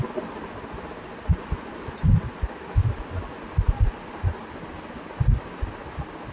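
Irregular low, muffled thumps, about fifteen in all and uneven in spacing, over a steady faint hiss.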